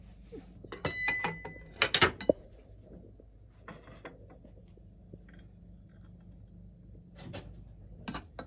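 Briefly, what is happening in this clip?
Spoons scraping and knocking in a non-stick pot of cooked rice pilaf as it is fluffed and dished out onto a platter, in scattered short knocks and scrapes.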